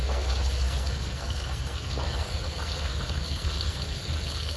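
Water trickling steadily over the stacked rocks of a small backyard garden pond, with a low rumble underneath.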